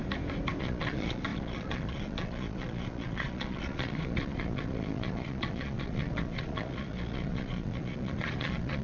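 A plastic grabber tool scratching a cat's fur, making a steady run of short clicking scratches about three or four a second.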